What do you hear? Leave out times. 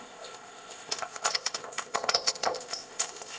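Irregular metal clicks and clinks from hand tools as the driveshaft's universal joint is bolted back onto the truck's rear axle yoke. It comes in bursts of quicker clicking, like a wrench ratcheting, with short pauses between.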